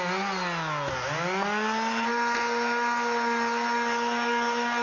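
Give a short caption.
Power sander with a rectangular pad running on the white running surface of a cat exercise wheel.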